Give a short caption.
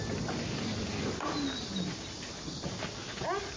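An old wooden double door being swung shut and handled.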